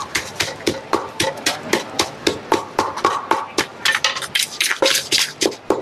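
Wooden pestle pounding in a large som tam mortar, a steady run of knocks about three to four a second, as chillies are crushed for a Thai papaya salad.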